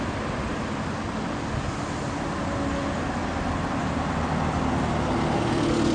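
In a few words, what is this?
bus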